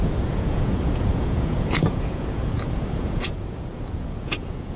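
Ferro rod being struck with a multi-tool: a series of short, sharp scrapes, spaced half a second to a second apart and starting about two seconds in, the loudest near the middle. The multi-tool's steel is too poor to light the tinder.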